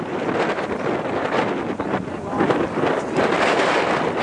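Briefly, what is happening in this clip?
Steady rushing noise of jet airliner engines across the airfield, mixed with wind buffeting the microphone.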